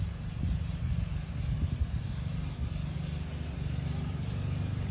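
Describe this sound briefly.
Low, steady rumble with irregular low thumps and nothing higher-pitched above it.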